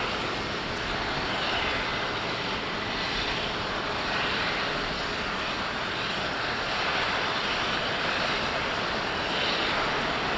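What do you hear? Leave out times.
Jet airliner engines running.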